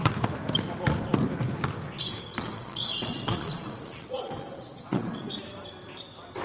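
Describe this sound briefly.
Live sound of a pickup-style basketball game: a basketball bouncing on a hardwood gym floor, with short knocks scattered throughout and players' voices calling out between them.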